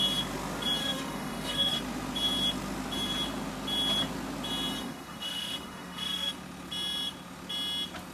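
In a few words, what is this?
backhoe loader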